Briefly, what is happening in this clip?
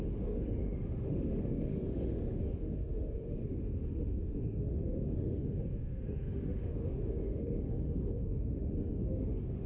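Wind buffeting the microphone of a paraglider pilot's camera: a steady, loud low rumble. Faint high chirps that rise and fall sound now and then over it.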